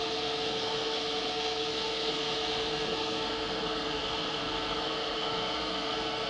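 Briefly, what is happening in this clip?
Pillar drill running steadily while machining a steel spacer held in its vise, a constant motor-and-spindle hum with cutting noise.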